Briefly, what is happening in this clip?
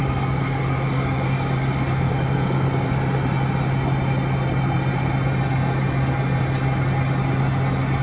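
Piper Meridian's PT6A turboprop engine and propeller heard inside the cockpit in flight: a steady, unchanging drone with one strong low hum under it.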